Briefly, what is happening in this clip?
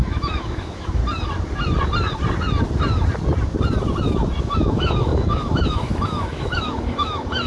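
A flock of waterbirds calling continuously.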